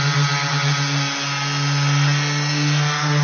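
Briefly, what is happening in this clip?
Makita random orbit sander running, sanding down hardened Bondo body filler on plywood.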